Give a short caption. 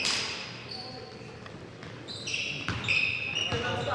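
A basketball bouncing on a hardwood gym floor, with sneakers squeaking in short high chirps and players' indistinct calls ringing in the large hall.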